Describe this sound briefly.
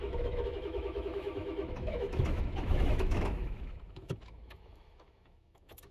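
Starter cranking a 7.3 L Power Stroke V8 diesel that does not fire even as injection control pressure builds to about 3,700 psi, a sign of air in the high-pressure oil. The cranking grows louder briefly.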